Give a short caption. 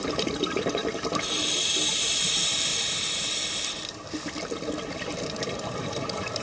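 Underwater breathing of a scuba diver through a regulator.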